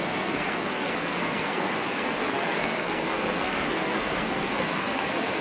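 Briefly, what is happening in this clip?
Fast-flowing river running over a shallow bed, a steady, even rush of water.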